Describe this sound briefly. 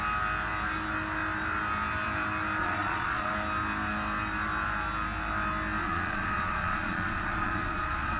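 Industrial roller-fed woodworking saw running steadily as boards feed through it, giving a constant high whine over a rushing noise.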